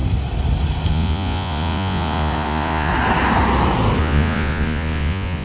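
Wind buffeting the microphone in a steady low rumble, with a broad rushing noise that swells and fades around the middle.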